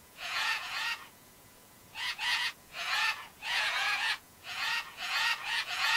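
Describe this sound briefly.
A flock of birds calling.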